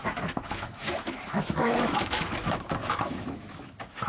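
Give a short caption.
An orange toy ball makes loud, irregular noises while two dogs paw and mouth it, with dog play sounds mixed in.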